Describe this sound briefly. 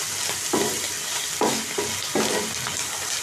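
A spatula stirring and scraping frying onion masala around a dark non-stick pan.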